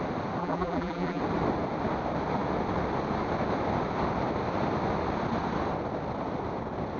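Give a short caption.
Wind rush over the microphone and road noise from moving along an asphalt road at speed, a steady roar that swells and eases in long stretches.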